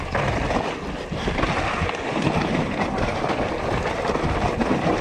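Mountain bike ridden fast down a rough trail: steady wind rush on the microphone, with the tyres' roar and the bike's rapid clatter and rattle over the ground.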